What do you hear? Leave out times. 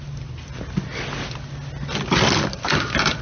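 A pet rabbit moving about its wire cage: scattered light clicks and knocks.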